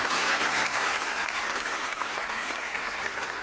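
Audience applauding, a dense clatter of many hands clapping at once that begins to die down near the end.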